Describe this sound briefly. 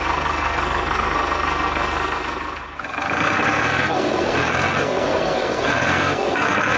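Tractor engine running steadily.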